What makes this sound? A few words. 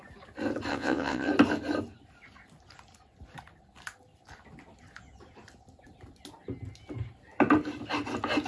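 metate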